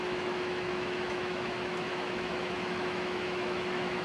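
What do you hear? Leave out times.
Steady whirring machine noise with a low hum.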